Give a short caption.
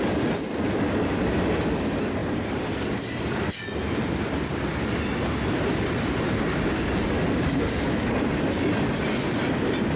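Freight train cars rolling past: a steady, loud noise of steel wheels running on the rails, even throughout.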